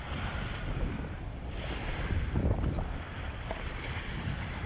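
Wind rushing over the microphone of a camera on a moving bicycle: a low, uneven rumble with a stronger gust of hiss about two seconds in.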